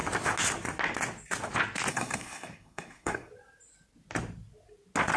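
Paper and book handling: rustling with light taps and knocks as pages are shifted, briefly going quiet in the middle, then rustling again near the end.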